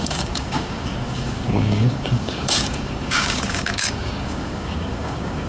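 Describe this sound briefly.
Small items being handled and sorted: light rustling with a few sharp clicks.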